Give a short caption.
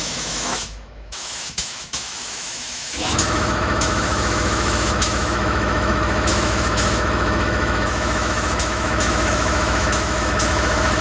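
Gravity-feed spray gun spraying undercoat.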